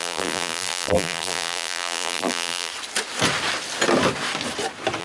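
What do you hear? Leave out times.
Irregular clicks, knocks and short hissy squirts as a hand spray bottle is worked at the carburettor of a cold, stopped snowmobile engine to prime it.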